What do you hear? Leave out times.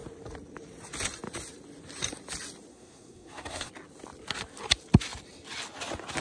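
Crunching and rustling as a person in snowshoes shifts about on packed snow and handles a fabric folding camp chair.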